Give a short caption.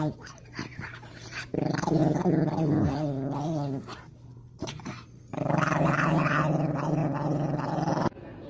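Small dog making its playful "nom nom" growling grumble in five long bouts with short pauses between them.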